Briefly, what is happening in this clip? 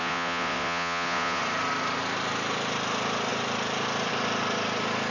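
Genpac 7800E petrol generator's four-cycle engine running steadily just after starting, on a test run after a carburetor service, fresh fuel and a new spark plug.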